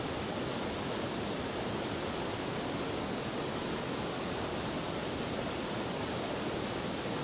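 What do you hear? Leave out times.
Waterfall: a steady, unbroken rush of falling water, with no change in level.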